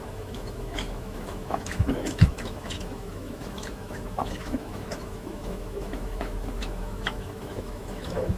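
Mouth and hand sounds of two people eating grilled chicken and rice with their fingers: scattered soft clicks and smacks of chewing, irregular and busiest about one and a half to two and a half seconds in.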